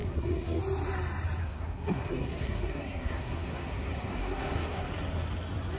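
Small electric kids' motorcycle running, its motor whining in a faint tone that rises and falls as the rider speeds up and eases off. A sharp click a little over one and a half seconds in.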